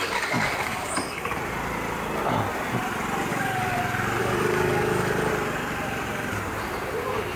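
A motor scooter rides past close by over steady street noise. Its small engine swells to its loudest about four and a half seconds in, then fades as it goes away.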